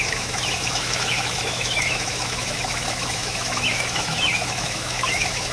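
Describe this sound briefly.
Water trickling steadily in small garden fountains, such as a rock waterfall feature, with irregular small splashes and plinks.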